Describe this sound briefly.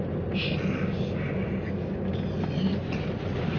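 Car engine and road noise heard from inside the cabin while driving, a steady low hum, with a few short sharp ticks.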